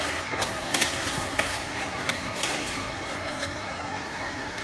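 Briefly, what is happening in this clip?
Automatic can body welding line running: a steady machine noise full of quick metallic clicks and knocks as metal can bodies are fed along the conveyor. A low hum comes and goes, and a few louder knocks stand out.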